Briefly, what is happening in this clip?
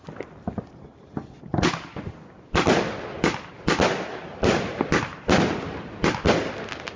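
Pyro Moravia fireworks cake firing its shots.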